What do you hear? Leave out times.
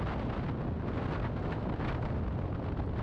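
Loud, steady wind buffeting on the camera microphone of a scooter ridden at about 65 to 85 km/h, with road and vehicle noise mixed in underneath.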